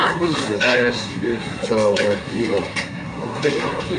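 Forks and knives clinking and scraping on dinner plates at a shared table, with voices talking over it.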